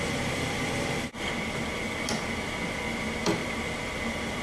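Steady background hiss with a faint hum, broken by a brief dropout about a second in. Then come two light clicks a little over a second apart as the plane's steel lever cap is handled in a bench vise.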